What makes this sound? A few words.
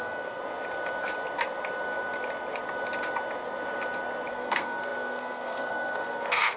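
cordless drill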